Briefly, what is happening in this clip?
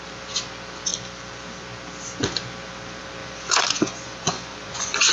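Pages of a new paperback book being handled and turned by hand.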